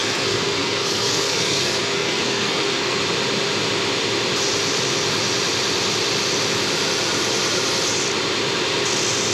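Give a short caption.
Stationary belt sander running steadily while the hub end of a wooden wagon-wheel spoke is pressed against the belt and shaped, the grinding hiss shifting each time the spoke is moved on the belt.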